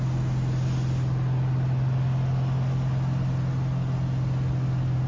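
Car driving at a steady highway speed, heard from inside the cabin: a loud, unchanging engine drone over road and wind noise.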